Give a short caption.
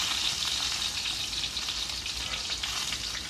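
Oil sizzling steadily as small stuffed brinjals shallow-fry in a pot over low heat, with faint clicks of a metal spoon against the pot as they are lifted out.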